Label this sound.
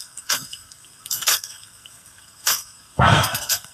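sugarcane stalks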